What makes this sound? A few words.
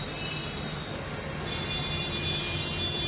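vehicle horn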